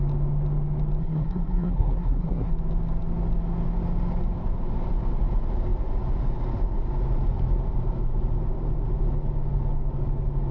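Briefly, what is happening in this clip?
Corvette V8 engine pulling at low revs in fourth gear, its pitch rising a little as the car gathers speed.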